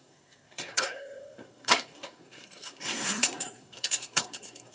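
A series of sharp metallic clicks and clanks, with a short rushing noise about three seconds in.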